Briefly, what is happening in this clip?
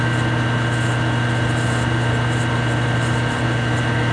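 Drill press motor running steadily while a twist bit bores the weight hole into a wooden crankbait body.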